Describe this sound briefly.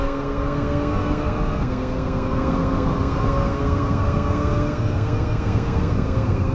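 Yamaha MT-09 SP inline three-cylinder engine running under way, heard with the rider. Its pitch climbs slowly and drops in steps several times as the throttle and gears change, over a steady rush of wind and road noise.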